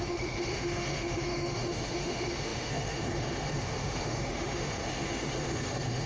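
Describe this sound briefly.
Indesit front-loading washing machine running a wash, with a steady motor hum and drum noise as it turns the laundry.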